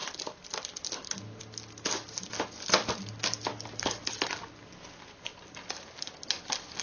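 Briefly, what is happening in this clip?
Plastic shrink-wrap being torn and peeled off a DVD case by hand.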